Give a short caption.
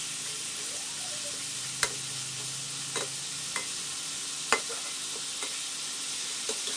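Pork pieces sizzling as they brown in hot oil in a metal wok, with a steady hiss. A metal spatula scrapes and clinks against the pan in short, irregular knocks as the meat is stirred and turned.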